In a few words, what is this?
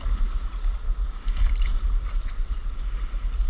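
paddle strokes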